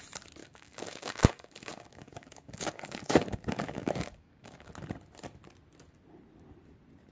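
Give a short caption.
A Magic.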